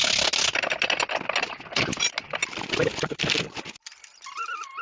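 Hand-work on a motorcycle's metal parts: a loud scrape, then a rapid run of metallic clicks and clinks of parts and tools being handled. About four seconds in the clatter stops, and a faint wavering, whistle-like tone comes in near the end.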